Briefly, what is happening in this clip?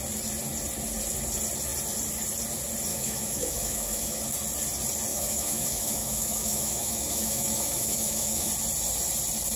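Steady sizzling hiss of food frying in a pan on the stove, over a steady low hum.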